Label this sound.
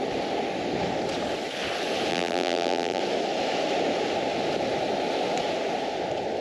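ocean surf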